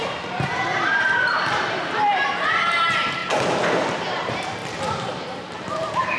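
Girls' voices calling and shouting on a volleyball court, with thuds of the volleyball being hit, echoing in a large gym hall. A short burst of noise comes about three and a half seconds in.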